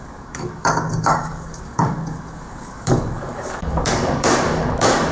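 About eight light, uneven hammer taps on the end cover of a Bosch 230/231 series starter motor, seating the cover down onto the starter housing during reassembly.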